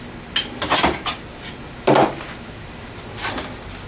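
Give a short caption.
Scattered knocks and clinks of metal parts being handled as the lead screw's end bearing is taken off an Atlas/Craftsman 618 lathe.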